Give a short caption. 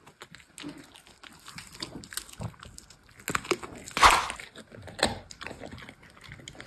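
Dogs chewing dried chicken feet: irregular loud crunches of bone and dried skin.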